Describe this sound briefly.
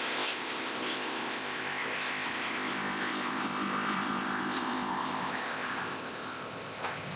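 Jet airliner's engines passing.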